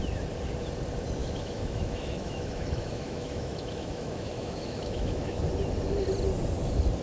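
Wind rumbling and buffeting on an outdoor microphone, getting stronger near the end, with faint short bird chirps here and there above it.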